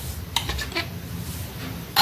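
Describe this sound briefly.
Metal palette knife scraping and tapping against the wells of a plastic paint palette while mixing acrylic paint: scattered sharp clicks.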